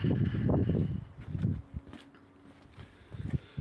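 Footsteps of a person walking, several irregular steps in the first two seconds, then quieter with a few light clicks.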